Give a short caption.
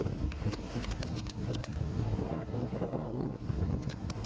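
Wind buffeting the microphone over the steady noise of ocean surf, with many irregular crackles and knocks.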